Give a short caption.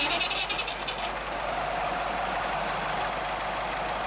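Crankshaft-less orbital rotary internal-combustion engine being started.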